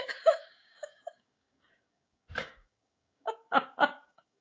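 A woman laughing in short bursts. A laugh trails off at the start, a single burst comes about halfway through, and three quick 'ha's follow near the end.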